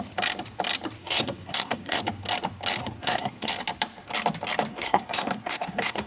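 Hand ratchet with a 10 mm socket clicking in a quick, steady run, about four clicks a second, as it works a screw loose.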